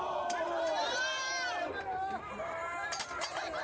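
Crowd of wrestling spectators shouting and cheering close around a ringside brawl, many voices overlapping with some high-pitched shouts. A few sharp smacks cut through about half a second in and again just after three seconds.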